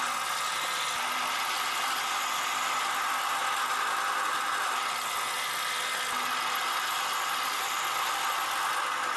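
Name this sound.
drill press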